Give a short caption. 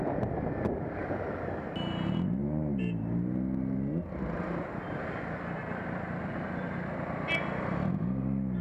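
Motorcycle engine heard from on board in traffic.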